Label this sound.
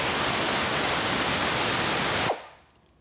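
air ratchet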